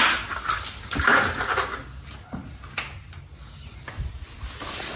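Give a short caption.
Small metal hardware clinking and rattling as the M6 bolts are picked out.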